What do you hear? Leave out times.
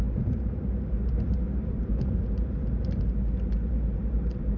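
Vehicle driving along a road: a steady low rumble of engine, tyres and wind, with scattered light ticks.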